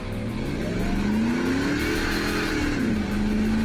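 Ford F-150 SVT Lightning pickup's V8 accelerating, heard close to its side-exit exhaust tip. The pitch climbs, drops once at an upshift about three seconds in, then holds and creeps up again.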